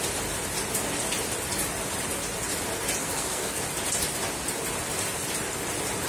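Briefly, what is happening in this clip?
Soft rain falling on a tin roof.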